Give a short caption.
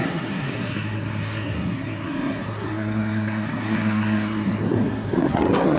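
Hustler Super Z zero-turn mowers running at steady engine speed, their blades cutting through tall dry grass.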